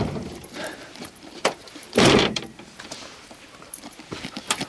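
Footsteps on a chalk-and-gravel track with scattered small clicks, and one loud thump about two seconds in.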